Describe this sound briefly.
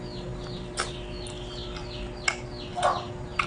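Birds chirping in the background, a fast run of short high notes, mixed with close eating sounds.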